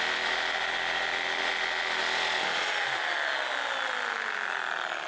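Corded electric saw running as it cuts into a fir tree, with a steady high motor whine. Over the last two and a half seconds its pitch slides steadily down as the motor slows.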